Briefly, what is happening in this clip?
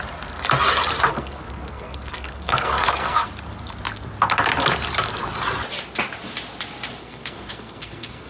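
Plastic spoon stirring menudo broth in a large aluminium pot, with irregular sloshing and knocks over a low rumble of the boiling pot.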